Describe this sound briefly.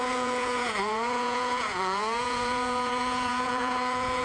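34cc two-stroke gas engine of a 1/5-scale FG Modellsport Evo RC car running flat out on a speed run. It holds one steady pitch that does not climb any higher, with a few brief dips when the throttle is eased.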